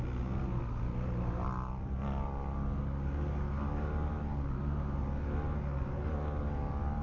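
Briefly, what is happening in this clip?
BMW R1200 GS Adventure's boxer-twin engine pulling under way.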